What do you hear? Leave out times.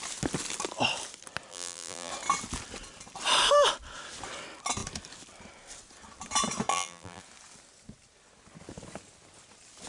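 Footsteps on a rough forest trail and the rustle of packs and brush as hikers climb with heavy loads, with scattered clinks of gear.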